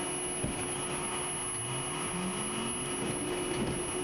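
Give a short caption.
R32 subway train running on the track: a steady noise of wheels on rails and car equipment.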